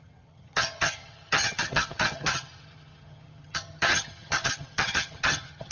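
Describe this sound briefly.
Steel fencing blades clashing in quick flurries of ringing clinks: three bursts of several strikes each, with short pauses between them.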